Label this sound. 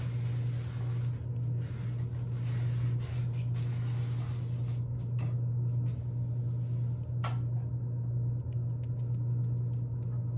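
hum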